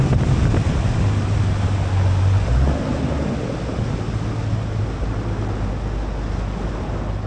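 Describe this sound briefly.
Bass boat's outboard motor running at speed, with wind and water rushing past.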